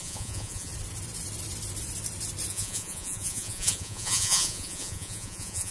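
Dry fine vermicelli strands rustling and crackling as they are picked up by hand and scattered, louder about a third of half a second in and again around three and a half to four and a half seconds in, over a steady low hum.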